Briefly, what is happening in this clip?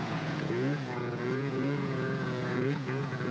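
Snowmobile engine running under load at a steady high speed, its pitch held even for most of the stretch.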